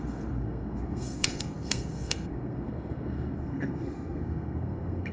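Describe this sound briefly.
Packaging and accessories being handled.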